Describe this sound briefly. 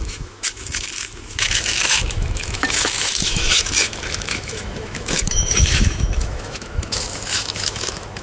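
Hand-work sounds of food preparation.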